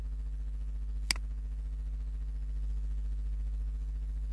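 Steady low electrical mains hum with a single sharp mouse click about a second in.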